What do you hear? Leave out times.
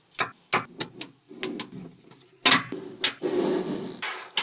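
Small metal magnetic balls clicking as they snap together, many sharp clicks in irregular runs, with stretches of rattling as rows of balls are pressed into place.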